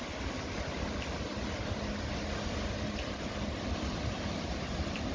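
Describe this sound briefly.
Waterfall rushing steadily into a pool, heard close by as an even roar of falling water with a deep rumble.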